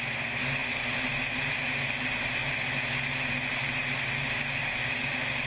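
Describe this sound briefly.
Floatplane engine and propeller droning steadily in cruise, with airflow rushing past an outside-mounted camera.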